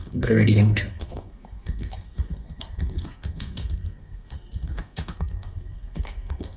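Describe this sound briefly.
Typing on a computer keyboard: irregular runs of short key clicks.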